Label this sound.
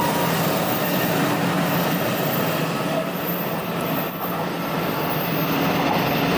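train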